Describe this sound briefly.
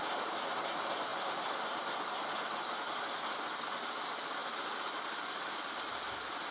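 Compressed air from an air-compressor hose hissing steadily through a running wooden model double-acting steam engine.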